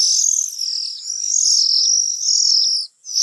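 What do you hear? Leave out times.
Oriental magpie-robin calling.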